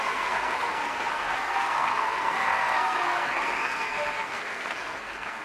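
Audience applauding, with a few cheers rising above the clapping; the applause fades away gradually toward the end.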